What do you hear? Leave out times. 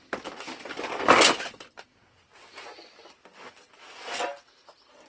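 Junk being shifted and handled: irregular scraping, rustling and knocking of objects.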